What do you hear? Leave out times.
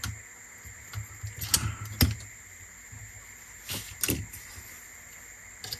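Irregular small clicks and light knocks of parts and tools being handled inside an opened cassette deck's tape transport.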